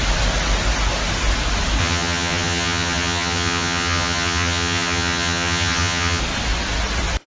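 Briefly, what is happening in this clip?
Steady rushing of floodwater in a flooded street.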